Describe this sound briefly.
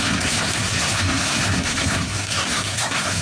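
Homemade magnet-assisted bicycle engine rig running, its bicycle chains and sprockets ticking and rattling rapidly over a steady low hum.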